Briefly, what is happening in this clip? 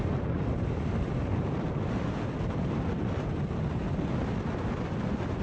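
Wind rushing and buffeting over an action camera's microphone while riding a scooter at road speed, steady throughout, with the scooter's running and tyre noise underneath.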